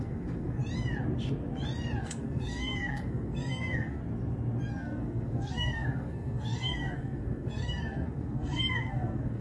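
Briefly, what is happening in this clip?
Orphaned young kitten mewing over and over.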